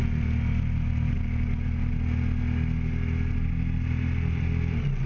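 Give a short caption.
Motorcycle engine running steadily while cruising on the road.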